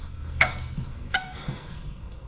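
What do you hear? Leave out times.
A squeegee and fingertips working wet paint protection film on a car panel: scattered light taps and handling clicks.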